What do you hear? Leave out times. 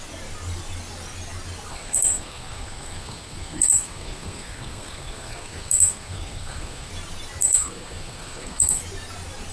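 Computer mouse button clicks.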